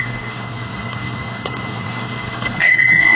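Aluminum bat striking a baseball about two and a half seconds in: a sharp crack followed by a ringing ping that fades over most of a second. A fainter ring of the same pitch sounds at the very start.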